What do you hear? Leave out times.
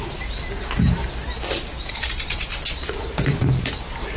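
Kitchen knife cutting raw peeled potatoes, faint clicks and ticks in small runs.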